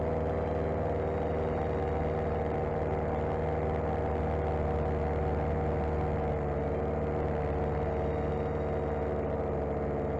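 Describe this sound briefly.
Paramotor engine running steadily under power in flight.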